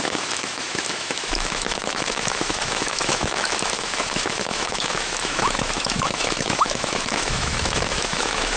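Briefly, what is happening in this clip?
Steady rain falling on ferns and rocks, with many small drop hits.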